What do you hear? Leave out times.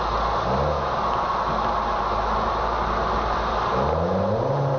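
Exhaust of a Toyota Alphard minivan with its center muffler replaced by a straight pipe, running loud and echoing in a road tunnel. The engine note climbs in pitch several times as the driver accelerates.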